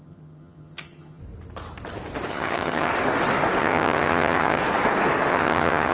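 A snooker cue strikes the cue ball, and about a second later a sharp click as the cue ball hits the red. From about one and a half seconds in, audience applause builds and carries on steadily, greeting a long pot of the red.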